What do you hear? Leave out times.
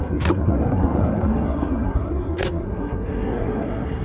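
Airbus Beluga XL's two Rolls-Royce Trent 700 turbofans heard as a steady, low rush of jet engine noise during a low flypast.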